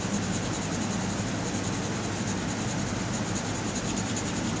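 Coloured pencil scratching on paper in steady, rapid back-and-forth strokes as a drawing is shaded in.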